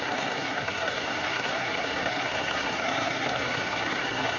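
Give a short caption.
Small homemade twin-cylinder, double-acting brass steam engine running fast and steadily on live steam. Its pistons and crank make a rapid, even rattle.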